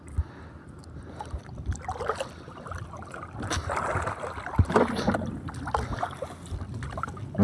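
Water splashing and dripping as a fishing net and its float line are hauled by hand up out of shallow sea water. Near the end comes a short, loud hum or grunt from a man's voice.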